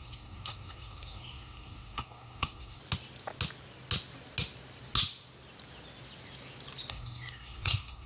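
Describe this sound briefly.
Machete chopping and splitting wood into kindling.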